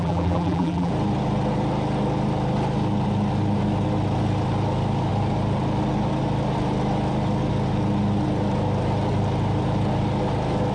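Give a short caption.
Lawn mower engine running steadily at an even pitch, loud and close.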